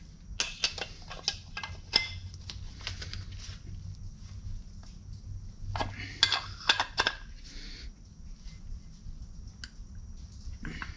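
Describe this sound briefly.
Small metal parts and hand tools clinking and clicking in irregular clusters with short ringing, as brake line fittings are threaded and snugged into a master cylinder's ports.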